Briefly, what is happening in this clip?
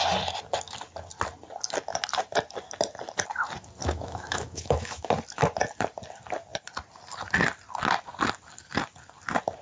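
Repeated biting and chewing of a paste-coated shortbread cookie: crisp crunches and crackles, one after another.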